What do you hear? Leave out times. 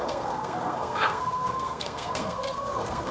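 A large flock of Rhode Island Red laying hens clucking together, a steady chorus of many overlapping calls.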